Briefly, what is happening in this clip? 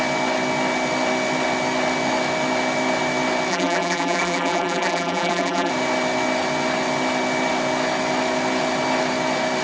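Electric stand mixer running with its whisk beating cake batter.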